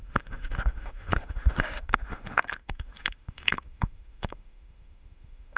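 Water splashing and sloshing around a camera held at the waterline, with irregular sharp clicks and knocks from handling. The splashing is busiest in the first three seconds and dies away after about four and a half seconds, leaving a faint underwater hush.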